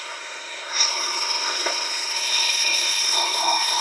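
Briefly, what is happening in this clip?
Metal lathe turning an alloy wheel centre: the cut gives a steady, high-pitched whine made of several tones.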